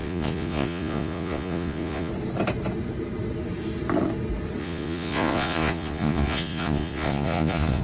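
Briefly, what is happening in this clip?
Scattered clicks and light metallic clinks of a nut driver working on the bolts of a gas furnace's manifold, over a steady low hum.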